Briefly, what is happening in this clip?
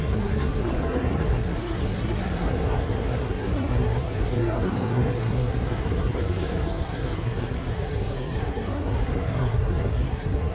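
Embraer E190's twin turbofan engines at takeoff thrust as the jet lifts off and climbs away.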